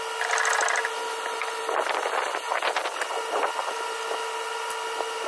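Scattered light clicks and knocks of gloved hands and a tool working at a car's steering rack and rag joint from underneath, with a brief scratchy rustle about half a second in and a flurry of clicks in the middle. A faint steady hum runs underneath.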